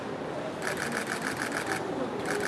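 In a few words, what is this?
camera shutter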